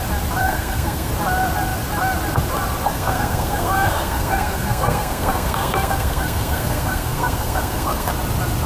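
Birds calling over and over in short, flat-pitched notes, over a steady low rumble.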